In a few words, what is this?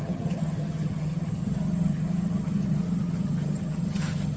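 vehicle engine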